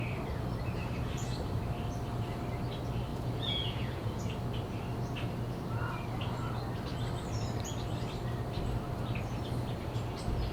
Kingston, ON, Canada - Ornithological Orchestra
The sounds of birds and other wildlife, high up amongst the trees in a residential neighbourhood. The occasional human presence interrupts, but for the most part, the listener is alone with the animals.
20 September 2020, 17:32